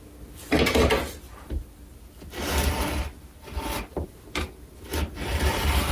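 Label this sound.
scraping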